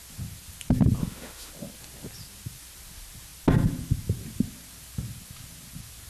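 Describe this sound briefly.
A tabletop microphone being handled and moved.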